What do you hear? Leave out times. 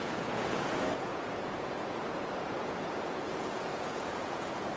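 Waterfall rushing steadily.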